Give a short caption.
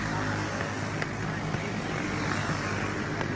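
Several Briggs & Stratton single-cylinder four-stroke racing kart engines running together at speed, a steady overlapping drone.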